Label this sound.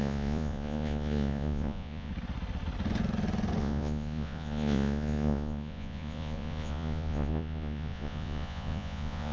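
motorcycle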